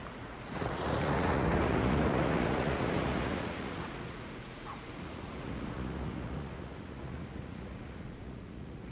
Soirée. Vagues calmes pendant la marée haute. Micros à même le sable.
Evening. Peacefull waves during the high tide. Closer.
April 2019.